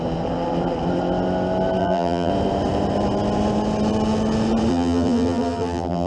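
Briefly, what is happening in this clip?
Onboard sound of a Formula Ford 1600 race car's Ford Kent 1.6-litre four-cylinder engine under hard acceleration. Its pitch climbs steadily in long pulls and drops sharply several times, over a constant rush of wind and road noise.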